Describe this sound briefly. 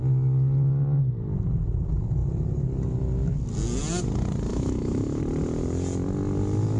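Honda CRF110F pit bike's single-cylinder four-stroke engine running hard under the rider.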